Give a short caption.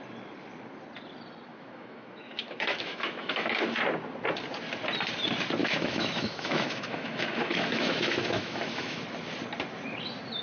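Large sketchbook pages being turned by hand.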